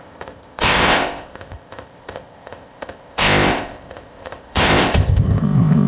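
Chinese diesel parking heater popping through its exhaust as ether fed into it ignites in the combustion chamber: four sharp bangs, the last two close together about four and a half seconds in. Then a steady low hum sets in as the heater runs.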